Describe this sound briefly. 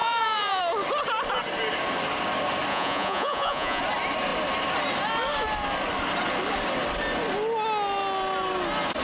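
Wind rumbling over the microphone as a spinning carnival ride swings it around, with a steady hum underneath and voices calling out in long rising-and-falling cries several times.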